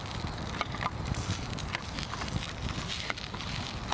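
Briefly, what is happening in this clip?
Open wood fire crackling under a frying pan, with scattered sharp pops over a steady low rumble.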